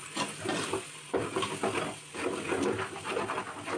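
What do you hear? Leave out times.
A metal spatula stirs and scrapes thick tomato masala in an aluminium pot, in irregular strokes with light clicks against the metal.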